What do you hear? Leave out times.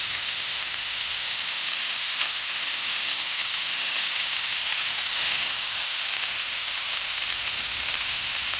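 Minced-meat kebabs frying in hot oil on a cast-iron skillet: a steady sizzle, with a couple of small pops as more kebabs are laid in the pan.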